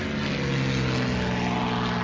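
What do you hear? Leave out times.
Propeller aircraft engine droning steadily.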